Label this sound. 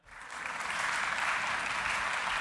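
audience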